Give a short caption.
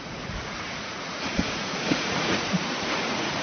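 Lake waves breaking on the shore.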